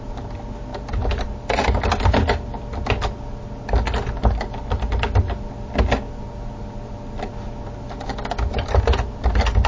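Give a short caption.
Typing on a computer keyboard.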